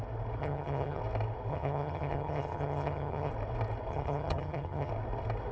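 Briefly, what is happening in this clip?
Bicycle rolling along a paved road, picked up by a handlebar-mounted GoPro Hero 4: a loud, steady rumble of tyres and road vibration through the handlebars, with a few small clicks and rattles.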